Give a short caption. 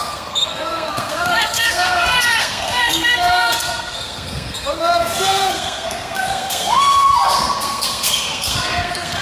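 Basketball sneakers squeaking on a hardwood gym floor, many short squeaks coming and going, with a basketball bouncing. The sound echoes in a large gym hall.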